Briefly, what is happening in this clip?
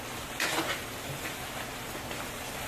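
Food frying in a pan with a steady sizzle, broken by a few sharp clinks of a utensil against the pan.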